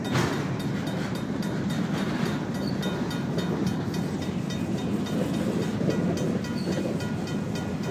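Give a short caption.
Empty covered grain hopper cars of a Union Pacific freight train rolling past close by.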